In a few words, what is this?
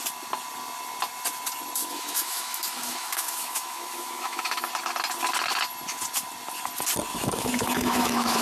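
broom hub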